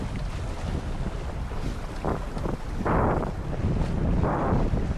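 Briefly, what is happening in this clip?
Wind buffeting the microphone over water rushing along the hull and wake of a sailboat under way.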